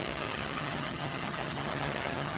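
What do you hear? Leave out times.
Twin-engine Airbus A330 jet airliner landing: a high engine whine as it comes in on final approach.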